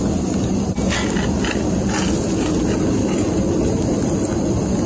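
Metal spatula scraping under and flipping fried eggs in a cast iron skillet, a few short scrapes between about one and two and a half seconds in, over a steady low background noise.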